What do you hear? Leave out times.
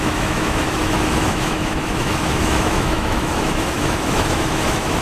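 Yamaha YZF-R6 sport bike's 600 cc inline-four engine running at a steady freeway cruise, its note holding and slowly easing lower, under heavy wind rush on the microphone.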